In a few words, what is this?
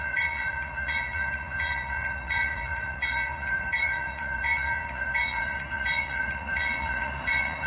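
crossing bell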